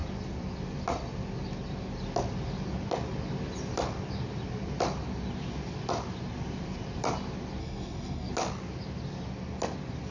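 Gray-Nicolls Prestige English-willow cricket bat being knocked for a ping test: nine sharp wooden knocks at uneven intervals of about a second, each with a brief ring.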